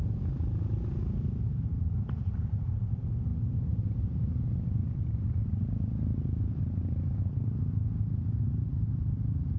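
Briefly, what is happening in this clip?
A steady, loud low rumble of outdoor background noise.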